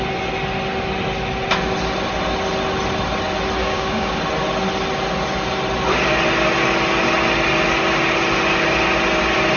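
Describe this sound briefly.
Nomura NN32YB2 CNC Swiss-type lathe running.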